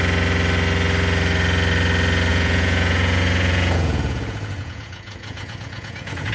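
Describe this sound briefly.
Diesel engine of a scissor lift running steadily at a fast, even speed.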